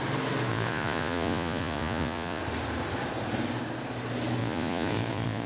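Small motorcycle riding past in a vaulted stone passage, its engine note holding steady.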